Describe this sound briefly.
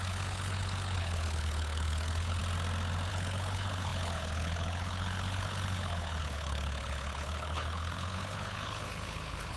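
Farmtrac 60 T20 tractor's diesel engine running steadily under load as it pulls a soil scraper through loose earth.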